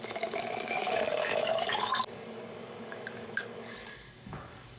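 Water poured from a plastic jug into a CamelBak Podium Big Chill insulated plastic water bottle, the pitch rising steadily as the bottle fills, stopping abruptly about two seconds in. A single sharp click follows a second or so later.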